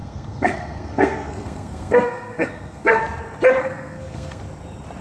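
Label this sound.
wolf pup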